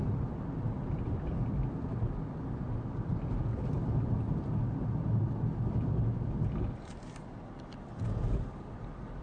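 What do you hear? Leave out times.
Steady low road and engine rumble of a car being driven, heard from inside the cabin.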